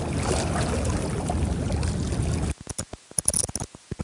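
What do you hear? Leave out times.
Steady wind-and-water rush on the microphone by the sea.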